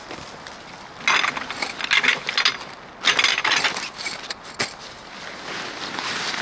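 Carry bag of a KingCamp canvas cabin tent being opened: several quick rasping bursts and a sharp click as the bag is undone, then softer rustling of the heavy canvas as it is pulled out and unfolded.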